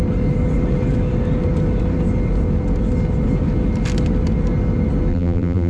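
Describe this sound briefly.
Steady cabin noise inside an Airbus A319: a deep rumble with a steady mid-pitched hum over it, and a couple of faint ticks.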